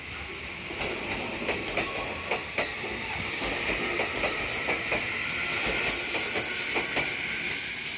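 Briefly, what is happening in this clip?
JR Kyushu 811 series electric commuter trains pulling out of the station, wheels clicking over rail joints and points and growing louder.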